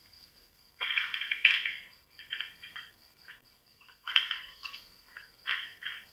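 Kittens scampering and tussling on a play mat: several short clusters of scratchy scuffling and light clattering from paws and claws, with quiet gaps between.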